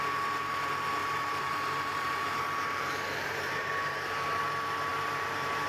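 Electric stand mixer running at a steady speed, its wire balloon whisk beating whipping cream in the bowl. The motor gives a constant whine over a steady whirring hiss.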